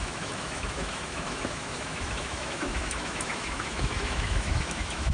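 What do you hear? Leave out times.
Steady rain falling, an even hiss with a few sharp drop ticks.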